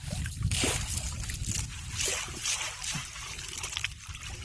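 Shallow water sloshing and splashing as a person wades and handles a bamboo fish trap, with water trickling and dripping off it. There are several louder splashes, the biggest about a second in.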